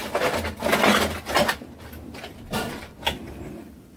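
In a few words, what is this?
demolition hammer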